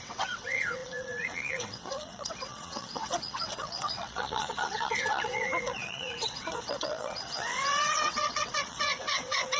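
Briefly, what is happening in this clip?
Bantam chickens clucking and calling in short curved notes while feeding. A fast run of clicks comes and goes over the calls.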